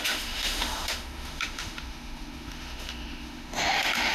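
Scattered small clicks and light knocks as test leads with alligator clips are handled and clipped onto a small battery's terminals, with a short rustle about four seconds in.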